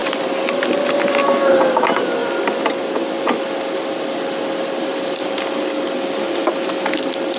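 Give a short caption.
Scattered metal clicks and clinks of lug nuts and hand tools as a car's road wheel is mounted on the hub and the nuts are threaded on by hand.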